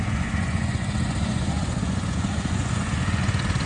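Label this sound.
tractor engine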